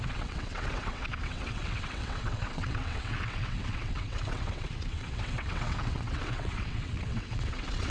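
Mountain bike descending a dirt forest singletrack at speed: a steady heavy wind rumble on the action camera's microphone, with tyre noise on the dirt and many small knocks and rattles from the bike over the bumps.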